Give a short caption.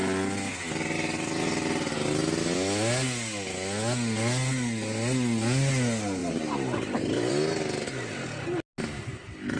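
Trail dirt bike engine revving in quick repeated rises and falls as the bike struggles up a steep, loose dirt climb, its rear wheel spinning in the soil.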